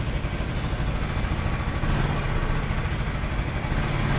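KTM Duke 250's single-cylinder engine running at idle through its stock exhaust, a steady low rumble that gets a little louder about two seconds in.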